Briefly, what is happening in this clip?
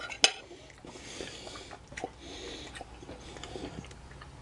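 A metal fork clinking and scraping against a dinner plate as food is cut and picked up.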